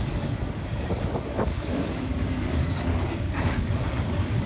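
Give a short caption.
Double-stack intermodal freight train passing close at speed: a steady loud rumble and rattle of steel wheels on the rails.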